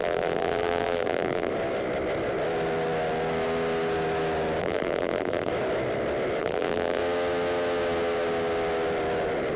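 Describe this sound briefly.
Gas-powered Goped stand-up scooter's small two-stroke engine running loud and close, its pitch rising, holding and easing off several times as the throttle is worked.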